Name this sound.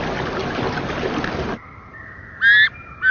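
birds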